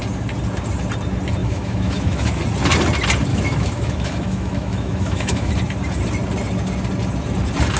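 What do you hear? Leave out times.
Truck engine droning steadily, heard inside the cab while cruising on the highway, with a few short clicks from the cab scattered through.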